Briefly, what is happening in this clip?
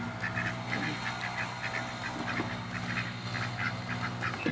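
Ducks, mallards among them, quacking in a rapid, continuous chatter of short calls, begging for food.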